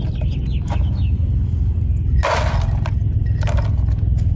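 A short, sharp clatter about two and a half seconds in as plastic feed containers are handled, with a fainter one a second later. A few bird chirps near the start, over a steady low rumble.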